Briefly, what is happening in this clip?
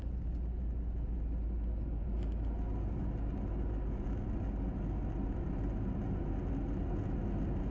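Jet airliner cabin noise during the landing roll: a loud, steady engine roar and rumble, with a whine slowly falling in pitch as the plane slows.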